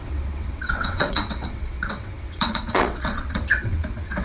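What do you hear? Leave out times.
Dark vinegar poured slowly from a bottle into a small glass, trickling and dripping faintly, with a few small clicks.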